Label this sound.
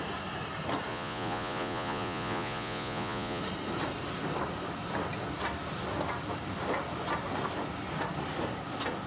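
steam train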